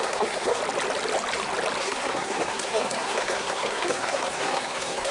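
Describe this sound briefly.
A small stream running over stones: a steady, even rush and babble of water, with little low rumble.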